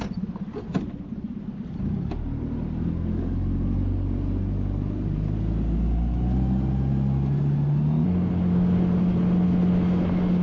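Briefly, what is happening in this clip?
Suzuki outboard motor running under way on a small boat.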